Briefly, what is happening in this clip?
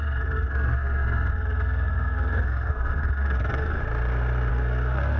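Motorcycle riding at speed, its engine under heavy wind rush on the microphone.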